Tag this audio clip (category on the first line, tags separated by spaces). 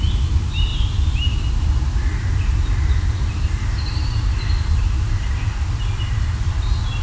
Soundscapes > Nature
meadow natural-soundscape phenological-recording raspberry-pi soundscape